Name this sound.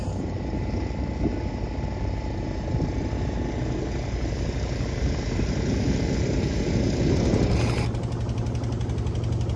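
boat engine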